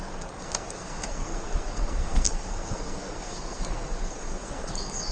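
Woodland ambience with scattered light clicks of forks on metal mess tins and a swell of rustling about one and a half seconds in. A small bird gives a few short, high chirps near the end.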